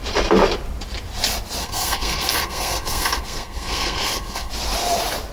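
A sponge smearing bead sealer paste onto a rubber tyre bead, making faint repeated rubbing strokes. A single knock comes just after the start.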